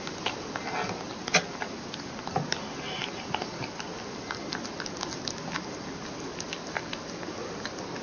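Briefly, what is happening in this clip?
Long-haired cat eating soft shredded food from a ceramic bowl: irregular small clicks and smacks of chewing and licking, over a faint steady hiss.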